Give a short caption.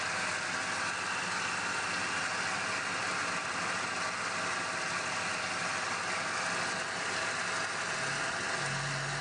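1974 BMW 2002's M10 four-cylinder engine running steadily at a fast idle after a cold start.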